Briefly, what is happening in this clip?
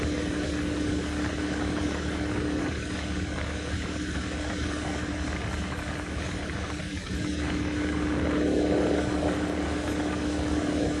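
Outboard motor running steadily at high speed as the boat crosses open water, a continuous engine drone over the rush of wind and water.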